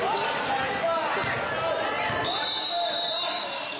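Basketball being bounced on a gym floor by a player at the free-throw line, with voices echoing in a large gym.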